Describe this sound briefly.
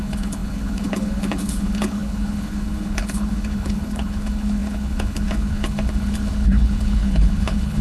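Hands unpacking a Lite-Brite toy.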